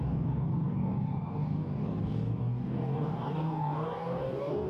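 Cars driving past one after another at low revs, engines running steadily. About three seconds in, a rising whine joins the engine note as a supercharged Dodge Challenger pulls by.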